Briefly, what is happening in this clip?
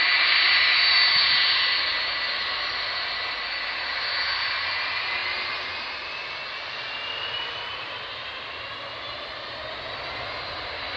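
Boeing 757-200's twin Rolls-Royce RB211 turbofans whining at low power, with a tone that rises in pitch.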